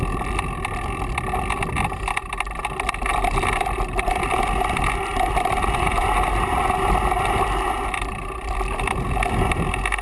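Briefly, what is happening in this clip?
Mountain bike descending a dirt singletrack, heard from a camera mounted on the rider or bike: a steady buzzing drone and rushing wind noise over an uneven rumble from the tyres and frame on the rough trail.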